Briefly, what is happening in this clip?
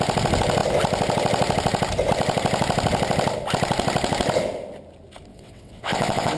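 Airsoft electric rifle firing on full auto: a rapid rattle of shots.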